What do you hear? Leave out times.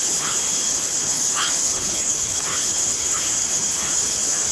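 Forest ambience: a steady, high-pitched shrill of insects.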